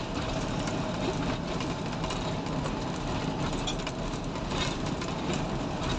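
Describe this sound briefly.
Cargo truck's engine running steadily while driving on a paved road, with frequent short clicks and rattles throughout.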